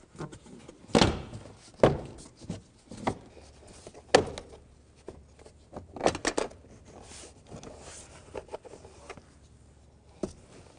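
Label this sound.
power drill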